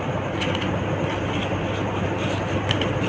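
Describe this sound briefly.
Paper banknotes rustling softly in a small child's hands as the notes are handled and sorted.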